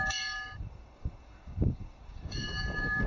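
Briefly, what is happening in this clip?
Russian Orthodox church bells rung from ropes, heard close up in the belfry.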